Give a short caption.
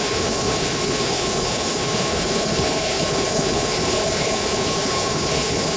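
CNC router running steadily while it creases and cuts a plastic sheet, making a constant machine drone with airy noise.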